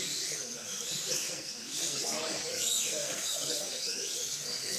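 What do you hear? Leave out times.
Electric slot cars' small motors whining, the pitch rising and falling again and again as the cars speed up and slow down around the track.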